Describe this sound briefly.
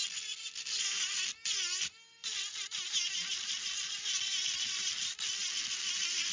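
Handheld Dremel rotary tool with a thin bit grinding into fossil shell rock: a faint, steady high-pitched whine that wavers slightly as the bit bites.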